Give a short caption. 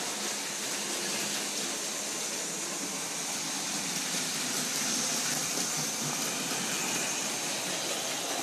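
Several Plarail battery-powered toy trains running on plastic track.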